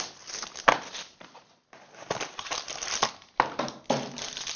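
Cellophane shrink wrap and a foil trading-card pack being handled and torn open, crinkling in irregular bursts. There is a sharp snap about a second in and a short pause near the middle.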